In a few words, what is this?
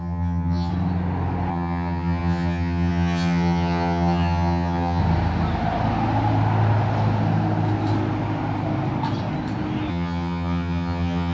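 vehicle engine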